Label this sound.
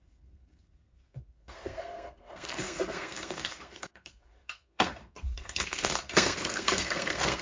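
plastic bag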